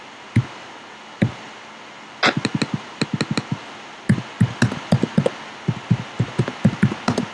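Typing on a computer keyboard: quick, irregular runs of key clicks, after two single clicks about a second apart.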